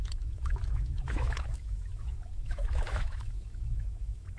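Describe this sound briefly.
Hands sloshing and splashing through shallow muddy water while groping for fish, in short irregular splashes over a steady low rumble.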